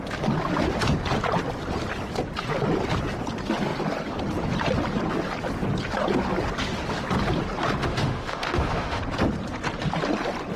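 Outrigger canoe (va'a) being paddled: the paddle's blade splashes in at an uneven pace of about once a second, over a steady wash of water along the hull.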